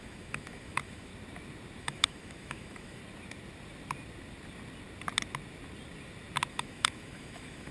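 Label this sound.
clicks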